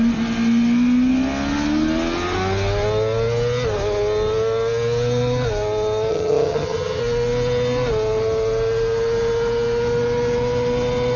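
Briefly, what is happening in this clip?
BMW S1000RR's 999 cc inline-four engine at full throttle, accelerating through the gears toward top speed. Its note climbs.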